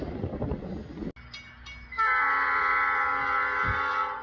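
Budd RDC rail diesel car running past with a low rumble, then, after a cut, a grade-crossing bell dinging rapidly as the RDC sounds one long horn chord of several tones, starting about two seconds in and lasting about two seconds.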